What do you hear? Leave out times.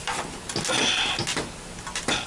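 Needle-nose pliers clicking and scraping against a tightly crimped wire connector and the plastic parts of a filmstrip viewer's case, in irregular small clicks and taps.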